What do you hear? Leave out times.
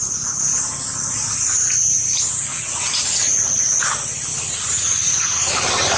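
High-pitched insect chorus.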